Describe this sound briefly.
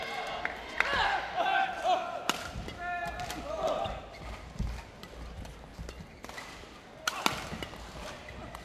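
Badminton rally: shouted calls from team supporters.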